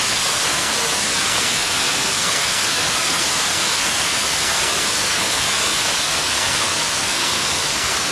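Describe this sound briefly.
A tall single-drop waterfall falling steadily into its plunge pool: an even, constant rush of water with no change in level.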